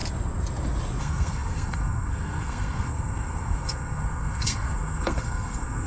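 Hands fitting an LED headlight bulb and its wiring into a truck's headlight housing: a few light clicks and taps in the second half, over a steady low rumble.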